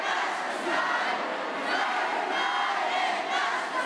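A large crowd shouting and cheering, many voices at once, loud and continuous.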